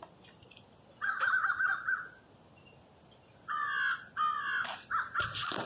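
Crow cawing: one long caw about a second in, then a quick run of shorter caws through the last third, with a sharp click or two near the end.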